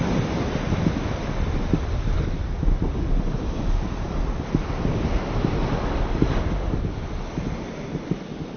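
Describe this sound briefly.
Waves breaking and washing up a sandy beach, swelling and easing in surges, with wind rumbling on the microphone.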